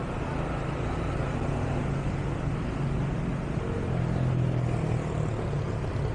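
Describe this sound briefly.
Steady city street traffic noise heard while moving through it: a continuous mix of vehicle engines and road noise.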